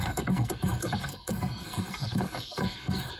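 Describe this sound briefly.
Irregular light clicks and knocks of hands working small plastic parts: the white plastic nuts holding a car's rear light block being unscrewed by hand.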